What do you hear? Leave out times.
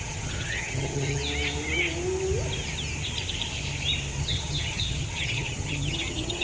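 Many small birds chirping and calling at once.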